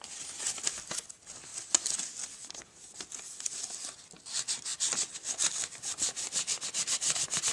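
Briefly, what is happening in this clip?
Origami paper rustling and crinkling as hands fold and crease it, in several spells of dense crackly rustling with quieter gaps between.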